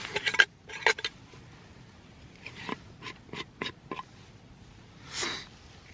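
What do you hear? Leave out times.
Small brass methylated-spirit burner being handled.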